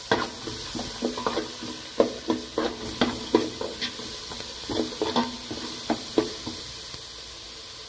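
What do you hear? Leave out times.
Chopped red onions frying in hot oil in an aluminium pot.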